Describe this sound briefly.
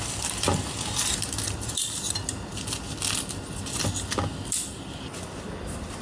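A knife and metal tongs clicking and scraping against a ceramic plate while cutting flatbread into pieces.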